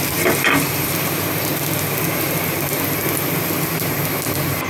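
Hot mustard oil sizzling faintly in a frying pan. A spatula scrapes the pan twice about half a second in while it lifts out fried onion, garlic and chillies.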